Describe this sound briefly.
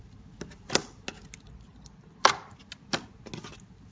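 Glossy clear slime being pressed and stretched by hand.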